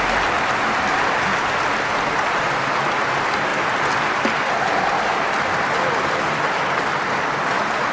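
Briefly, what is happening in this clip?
A large concert audience applauding steadily.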